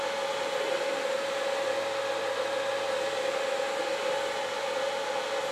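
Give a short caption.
4.0 Robotics Executive 8 CNC router running, its AC servo-driven gantry traversing on ballscrews and linear rails: a steady whirring whine.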